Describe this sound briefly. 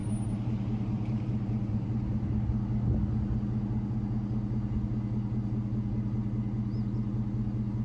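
Car engine running steadily at a low idle.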